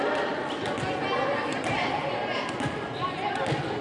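Players' voices and calls in a large gym, with several sharp smacks of a volleyball about a second apart.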